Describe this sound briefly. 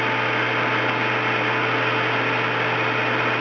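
Metal lathe running at about 800 RPM with a steady low hum while its turning tool, on power feed, takes a roughing cut along a 416 stainless steel bar.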